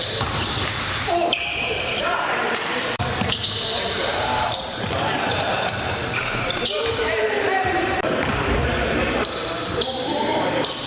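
Live sound of an indoor basketball game: the ball bouncing on the gym floor and players calling out, echoing in a large hall. The sound cuts off suddenly at the end.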